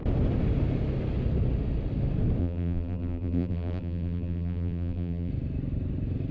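Off-road motorcycle engine running steadily close by, cutting in abruptly just after the start.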